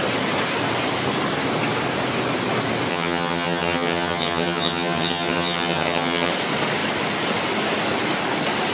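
Outdoor nature ambience: a high, pulsing insect trill and scattered short bird chirps over a steady hiss, fading out at the end.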